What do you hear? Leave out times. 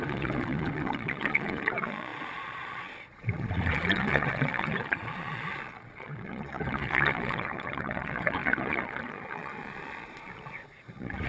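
Scuba diver breathing through a regulator underwater.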